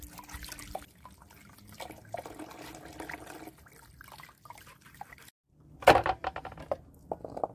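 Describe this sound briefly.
Water from a garden hose pouring into a metal basin of lettuce, with hands swishing and rubbing the leaves in the water.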